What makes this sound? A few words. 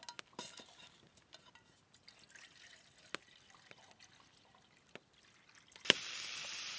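campfire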